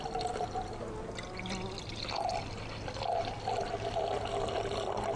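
Red wine poured from a bottle into a wine glass, an uneven gurgling and splashing that comes in several spurts in the second half, over a faint steady low hum.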